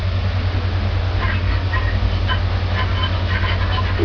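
Steady low hum of background room tone, with only faint, scattered small sounds and no distinct event.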